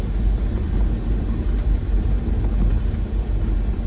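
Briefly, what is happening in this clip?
Vehicle cabin noise while driving slowly over a bumpy dirt farm track: a steady low engine and tyre rumble.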